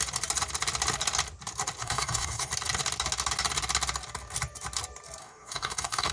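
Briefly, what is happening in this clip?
A jiggler key being raked in and out of a Lowe & Fletcher 36 series cam lock under light tension, giving a fast, uneven metallic clicking and rattling.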